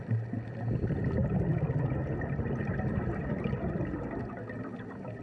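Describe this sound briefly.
Scuba diver's breathing through a regulator: long surges of exhaled bubbles rushing and gurgling, separated by short hissing inhalations, in a slow repeating cycle.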